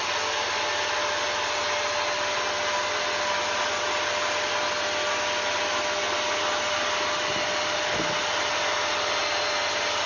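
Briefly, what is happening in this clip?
Bissell CrossWave wet-dry floor cleaner running steadily in rug mode, its suction motor and brush roll working over a carpet rug, with a constant whine over the rushing air.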